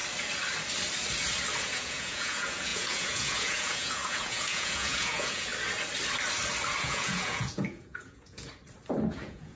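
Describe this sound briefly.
Bathroom sink tap running steadily while lather is rinsed off the face.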